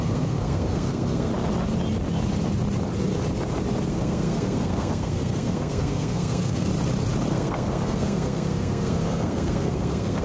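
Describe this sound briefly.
Motor scooter engine running steadily while riding in traffic, with wind buffeting the microphone.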